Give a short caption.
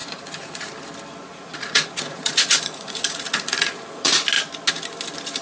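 Steel hydraulic jack parts being handled in metal trays: irregular clinks, knocks and scrapes of metal on metal.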